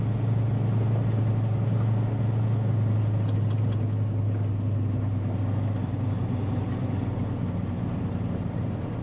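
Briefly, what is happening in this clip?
Diesel engine of a heavily loaded dump truck running at a steady, unchanging pitch as it pulls along.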